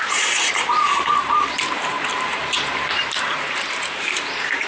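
Close-up chewing of fried rice, with scattered light clicks of a metal spoon and fork against the plate. A bird calls briefly about a second in.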